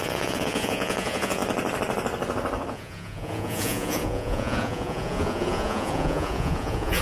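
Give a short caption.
A motor vehicle engine passing close by.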